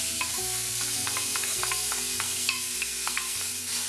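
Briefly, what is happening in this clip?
Food sizzling and frying in a pan while it is stirred.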